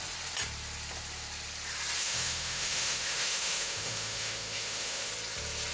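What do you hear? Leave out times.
Chicken sizzling and bubbling in sauce in a wok over a high gas flame while a wooden spatula stirs it.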